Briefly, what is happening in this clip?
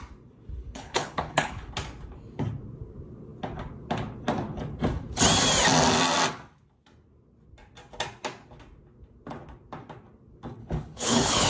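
Cordless drill driving screws into the corrugated metal panels of a raised garden bed.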